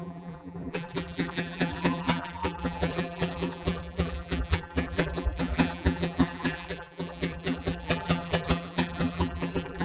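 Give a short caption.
Fireworks display.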